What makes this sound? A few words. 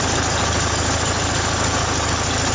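car engine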